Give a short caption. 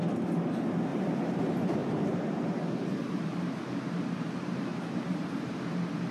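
Interior of a rubber-tyred MR-63 metro car.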